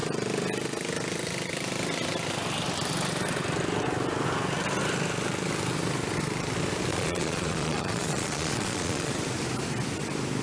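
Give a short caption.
Engine of a small motorized outrigger canoe (bangka) passing close by.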